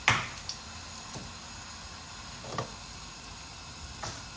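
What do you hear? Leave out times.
Beef rib frying in hot butter in a pan, a steady sizzle with tongs clicking against the metal now and then.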